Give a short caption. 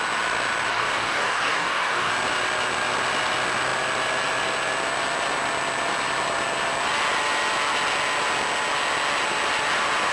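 Multiplex Easystar's electric motor and pusher propeller running in flight, a steady whine over a loud rushing hiss of wind and prop noise.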